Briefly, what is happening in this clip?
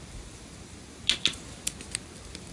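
Sharp clicks and taps of hard plastic toy lipstick cases being handled and pulled open.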